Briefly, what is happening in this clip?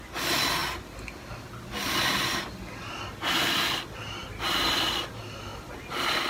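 A person blowing short, forceful puffs of breath by mouth onto wet acrylic paint on a canvas, pushing the paint outward in a Dutch pour.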